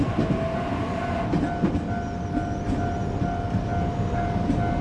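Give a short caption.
JR Kyushu 817 series electric train running slowly over yard tracks and points, its wheels rumbling with a high-pitched squeal that comes and goes on the curves.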